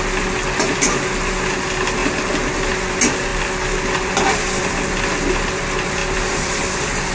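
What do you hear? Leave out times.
Batter-coated chicken drumsticks frying in oil in a kadai, a steady sizzle, with a metal spatula turning them and clicking against the pan a few times.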